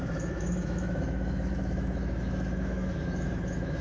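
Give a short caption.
City transit bus's engine and drivetrain heard from inside the passenger cabin while under way.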